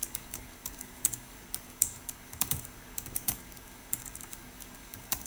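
Computer keyboard typing: faint, irregular key clicks as a line of code is typed.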